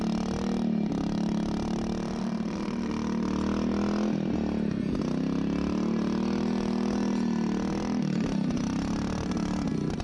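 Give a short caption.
Wheel Horse garden tractor's newly built engine running hard at high revs as the tractor drives through deep snow, the revs dropping and climbing again several times.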